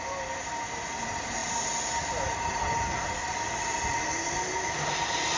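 Train running on rails, a noisy rumble that grows gradually louder, with a thin steady high tone held throughout.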